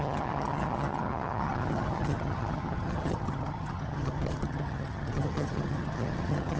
berlin: reuterstraße - walking the bags: walking bag #0016 by walking hensch
walking the bags
Berlin, Germany, 1 July 2008, 14:43